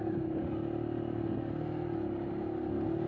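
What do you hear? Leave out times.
ATV engine running under throttle.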